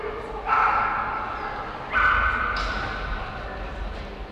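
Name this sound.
dog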